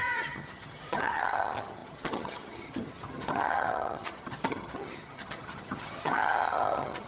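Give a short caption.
Tennis rally.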